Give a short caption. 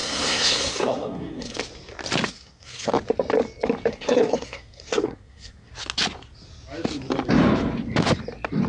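A man talking in short spells, with scattered sharp knocks and clicks between his words.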